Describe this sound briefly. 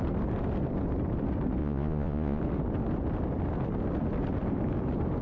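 Loud, steady low rumble of wind buffeting the microphone, with vehicle noise underneath, as from a moving car.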